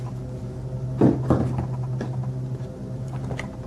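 Diecast model truck being handled: two sharp knocks about a second in, then a few light ticks, over a steady low hum.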